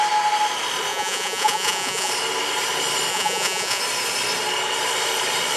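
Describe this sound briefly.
Ryobi benchtop table saw running with a steady whine while OSB boards are ripped into 9-inch-wide strips.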